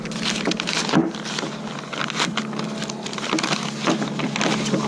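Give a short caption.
Paper and plastic packaging rustling and crackling as an envelope is handled, opened and printed booklets are slid out, in a run of irregular crinkles and rustles.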